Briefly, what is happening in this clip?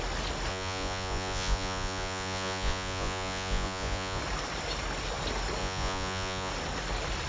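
Waterfall pouring into a pool: a steady, unbroken rush of falling water, with thin steady high tones faintly above it.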